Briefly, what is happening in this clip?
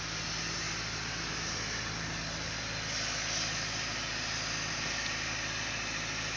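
Diesel engine of a hydra crane running steadily while it holds a concrete mixer on its hook, under a steady hiss.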